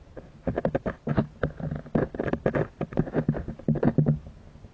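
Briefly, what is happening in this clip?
Underwater sound in a creek: a dense, irregular run of clicks and knocks over a low rumble.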